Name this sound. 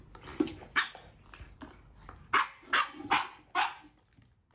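dog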